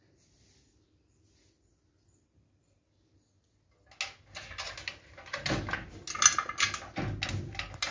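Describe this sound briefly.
Close handling noise.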